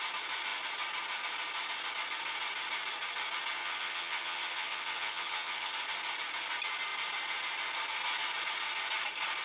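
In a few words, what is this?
hiss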